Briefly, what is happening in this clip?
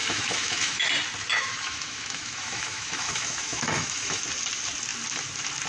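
Butter and oil sizzling on a hot tawa over a low gas flame as pav bread rolls toast in spiced butter: a steady hiss with fine crackling.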